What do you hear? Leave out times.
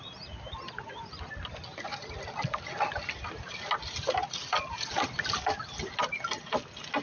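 Wet fishing net being hauled hand over hand over the side of a small outrigger boat.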